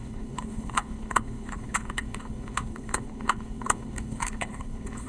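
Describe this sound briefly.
Small screwdriver turning the battery-cover screw on the underside of a plastic Trackmaster toy engine: irregular light clicks of the tip in the screw head and against the plastic. A low steady hum runs underneath.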